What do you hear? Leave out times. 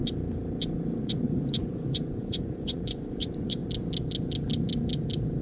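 Cricket frog calling from the pond.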